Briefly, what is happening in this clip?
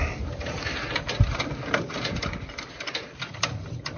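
Scattered light clicks and rustles of furnace wiring and plastic harness connectors being handled by hand.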